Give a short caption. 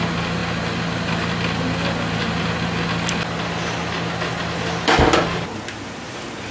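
Steady low electrical hum of room ambience.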